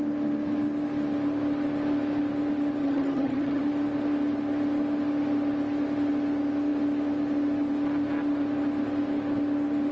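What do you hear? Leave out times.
Motorboat engine running at a steady speed while pulling a towable tube, heard from on board: a loud, even drone with one strong steady pitch.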